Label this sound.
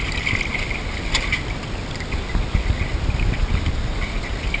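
sea waves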